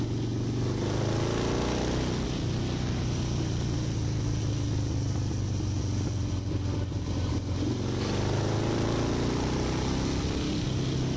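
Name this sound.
motorcycle engine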